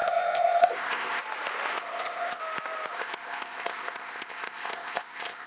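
Theatre audience in a standing ovation, clapping and cheering. A long held high whoop from the crowd cuts off about half a second in, and a shorter one comes about one and a half seconds in. The applause thins out toward the end.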